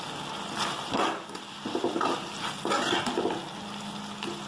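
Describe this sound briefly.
Metal ladle stirring and scraping a thick bottle gourd and dal curry in a metal kadai, knocking now and then against the pan, over a steady low sizzle.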